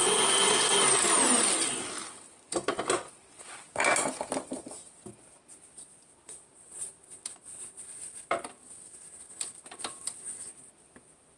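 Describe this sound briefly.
Electric stand mixer running with a steady pitched hum as it beats a thick, cookie-dough-like mixture in a steel bowl.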